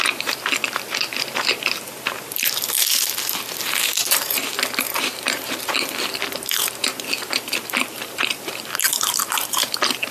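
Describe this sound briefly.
Close-miked crunching and chewing of a flaky, cream-filled tiramisu pie: sharp crackling of the crisp pastry layers.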